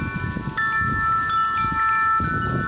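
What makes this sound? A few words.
wind chime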